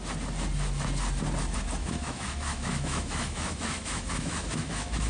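Damp cleaning cloth scrubbing over a leather sofa cushion, a quick, even rhythm of rubbing strokes, several a second, working cleaner and soil out of the leather's grain.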